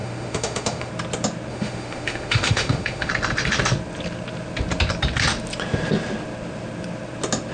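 Typing on a computer keyboard: scattered keystrokes, a quick run of them in the middle, and one louder click a little later.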